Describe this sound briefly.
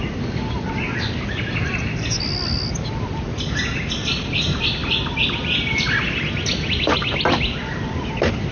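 Small birds chirping in repeated quick trills.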